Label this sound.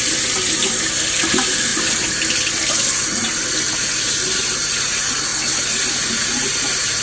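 water tap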